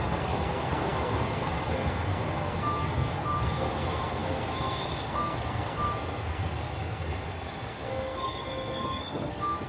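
Chizu Express HOT7000-series diesel limited-express train running slowly along the platform as it brakes to a stop. A heavy rumble slowly dies away, with thin high squeals from wheels and brakes. From about three seconds in, short beeps on two alternating pitches repeat.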